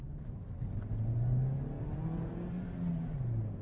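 Ford Ka+ 1.2-litre four-cylinder petrol engine heard from inside the cabin, pulling away from a standstill with its throttle controller in race mode. The revs climb, drop at an upshift a little past three seconds in, then hold steady as the car pulls on.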